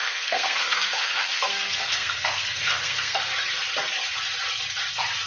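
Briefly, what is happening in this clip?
Food frying in oil in a pan on a gas burner.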